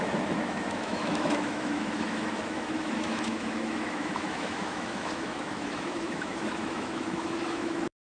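Royal Mail Class 325 electric mail train running past on a bridge: a steady rush of wheel noise with a humming tone, slowly fading as it moves away, until the sound cuts off abruptly near the end.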